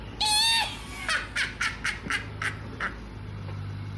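A loud squawk lasting about half a second, then a run of short squeaky chirps, about three or four a second, that stops about three seconds in, over a steady low hum.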